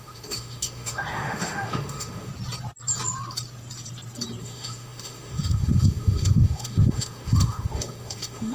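Chickens clucking, with a rooster crowing, over a steady low hum. Several loud low thumps come between about five and a half and eight seconds in.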